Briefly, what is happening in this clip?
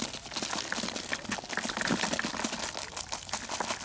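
Dry manure and dirt being crumbled by hand and dropped into a plastic bucket onto dry leaves and shredded cardboard: irregular crackling and rustling.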